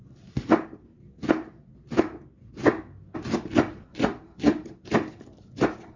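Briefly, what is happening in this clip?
Kitchen knife slicing leeks and shallots on a wooden cutting board.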